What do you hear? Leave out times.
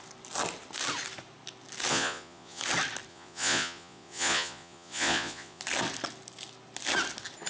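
Chef's knife chopping fresh coriander on a plastic cutting board.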